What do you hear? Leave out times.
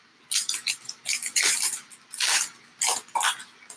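A 2019 Allen & Ginter trading-card pack wrapper being torn open and crinkled by hand.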